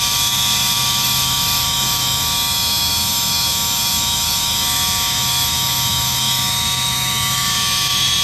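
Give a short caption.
Electric hair clippers buzzing steadily as they shave the fur from an anaesthetised cat's groin before neutering.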